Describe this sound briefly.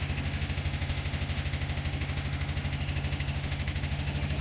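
Sawmill bandsaw running steadily with its blade cutting lengthwise through a teak log.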